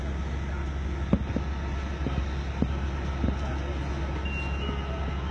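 Steady low rumble of an Okinawa monorail (Yui Rail) car in motion, heard from inside the car, with a few sharp knocks, the loudest about a second in.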